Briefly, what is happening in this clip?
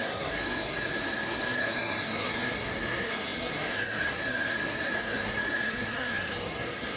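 Airbus A319's jet engines and the rushing air heard inside the cabin during the climb after takeoff: a steady drone with a thin high whine that sinks slightly in pitch.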